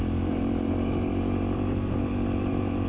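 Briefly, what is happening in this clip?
Honda CRF300L's single-cylinder four-stroke engine running under way. Its note dips and climbs back again several times with changes of throttle.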